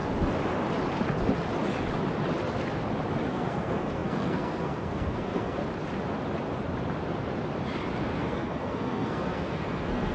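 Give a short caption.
Rushing whitewater of a river rapid, a steady rush of churning water.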